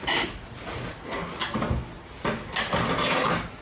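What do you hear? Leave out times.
A metal cake tin being handled on a wire cooling rack: a few short scrapes and knocks as it is shifted and lifted.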